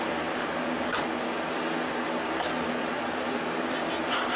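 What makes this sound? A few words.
sanding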